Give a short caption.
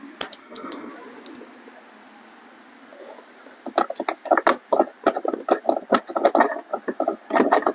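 Small hand ratchet driving tiny screws into the plastic HVAC housing of a blend door actuator. A few sharp clicks come first.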